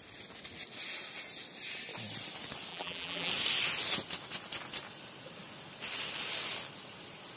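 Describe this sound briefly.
Rotating farm irrigation sprinkler spraying at close range.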